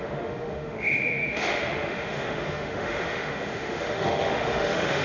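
Ice hockey play on a rink: skates on the ice, with sticks and puck knocking. About half a second in there is a short shrill tone, cut off by a sharp crack.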